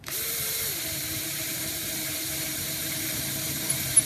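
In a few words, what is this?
rotary tool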